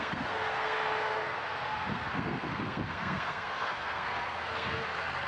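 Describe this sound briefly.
A steady drone of a distant engine, with wind on the microphone.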